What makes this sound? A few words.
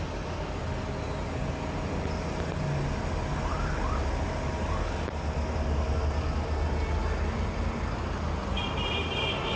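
vehicle horn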